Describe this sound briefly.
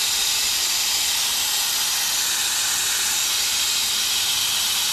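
Air-powered vacuum brake bleeder running on shop air, a steady loud hiss as it draws fluid and air out of the clutch hydraulics through the slave cylinder's bleeder.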